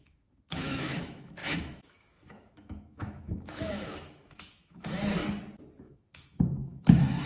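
Bosch cordless drill-driver driving screws through a wooden stop strip into the spoilboard, running in several short bursts, the longest near the end.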